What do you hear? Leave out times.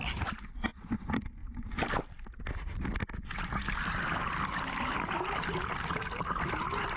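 Water gurgling and sloshing around a handheld camera as it is dipped in and out of the water.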